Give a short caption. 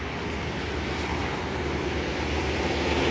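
Road traffic passing: a continuous rumble of vehicle engines and tyres that swells and fades.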